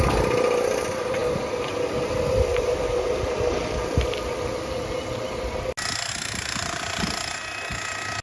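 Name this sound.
engine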